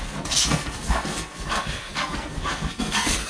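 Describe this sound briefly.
A dog making many short sounds in quick succession over a heavy low rumble.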